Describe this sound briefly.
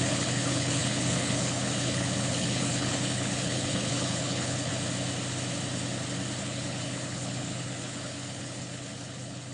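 Case IH 1680 Axial-Flow combine and a grain-cart tractor running steadily side by side.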